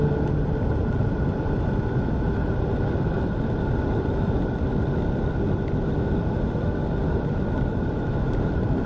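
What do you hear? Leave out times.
Wind rushing over an action camera's microphone and road-bike tyres rumbling on asphalt during a descent at about 50 km/h, a steady noise with a faint high whine running through it.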